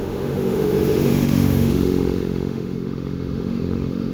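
Motorbike engine running close by, swelling to its loudest between one and two seconds in, then carrying on a little quieter.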